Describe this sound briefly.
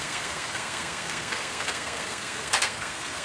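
Steady summer rain falling on trees and ground.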